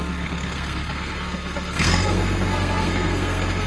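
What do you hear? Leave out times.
Massey Ferguson 385 tractor's diesel engine running as it pulls a digger through the field.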